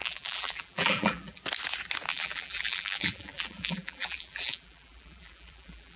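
Foil wrapper of a Pokémon booster pack crinkling and crackling as it is cut open with scissors and handled. The crackling stops about four and a half seconds in.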